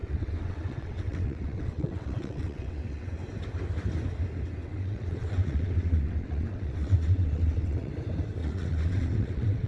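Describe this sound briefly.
Double-stack intermodal well cars loaded with shipping containers rolling past: a steady low rumble of steel wheels on rail, with faint clickety-clack from the wheels.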